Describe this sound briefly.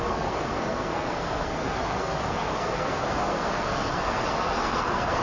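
Heavy rain over city traffic on wet streets.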